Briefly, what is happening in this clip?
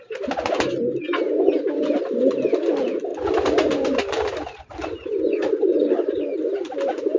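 A flock of domestic pigeons cooing continuously, many birds overlapping, with scattered sharp clicks.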